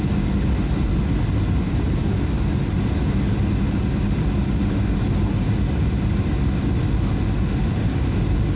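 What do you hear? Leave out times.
Boeing 737-700's CFM56 turbofan engines heard from inside the cabin on approach: a steady, even drone with a constant low hum.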